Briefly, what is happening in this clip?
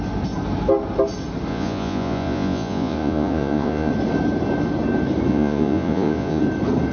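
Freight train horn giving a short toot.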